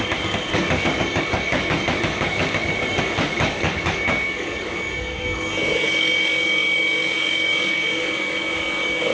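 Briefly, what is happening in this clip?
Stainless-steel colloid mill grinding peanuts into peanut butter, its electric motor running with a steady high whine.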